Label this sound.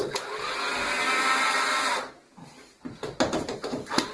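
screwdriver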